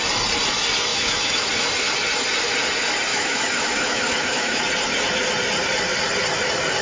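Power ice auger drilling a hole through lake ice, a steady mechanical noise that starts abruptly and runs without a break.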